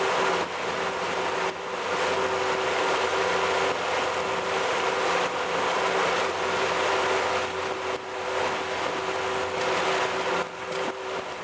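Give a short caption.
350 cubic-inch V8 MerCruiser sterndrive engine running steadily with the boat underway at speed, a constant engine drone over the rush and splash of water churning along the hull.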